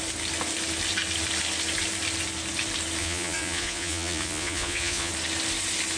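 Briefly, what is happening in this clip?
Flour-coated chicken wings sizzling as they pan-fry in a little hot oil in a stainless wok over high heat.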